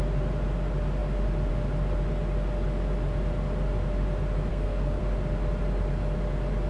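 Steady flight-deck noise of an Airbus A220-300 climbing after takeoff: a low rumble of airflow and engines with a steady hum on top.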